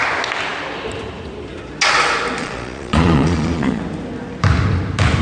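A basketball bouncing on a hardwood gym floor: about five single thuds at uneven intervals, each ringing on in the hall.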